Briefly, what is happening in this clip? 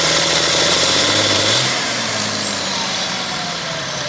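John Deere 6030 tractor's six-cylinder diesel running under full load, pulling a weight-transfer sled.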